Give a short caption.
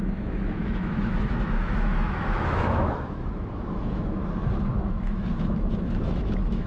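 Wind buffeting the camera microphone while cycling: a steady low rumble with road noise.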